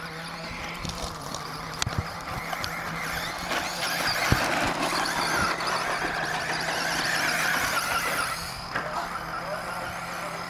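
Radio-controlled car driving over the dirt track, its motor whining and tyres scrabbling on loose dirt; the sound grows louder toward the middle and drops away about eight and a half seconds in.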